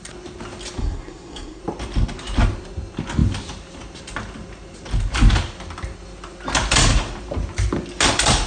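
A door being worked by hand: clicks, rattles and knocks from its latch and handle, with some low thumps, growing louder and busier in the second half.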